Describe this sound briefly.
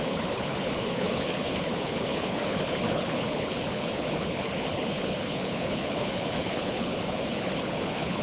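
Steady rush of water pouring through a weir's sluice gate.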